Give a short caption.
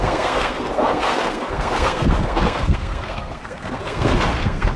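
Wind buffeting the microphone over the steady rush of river water.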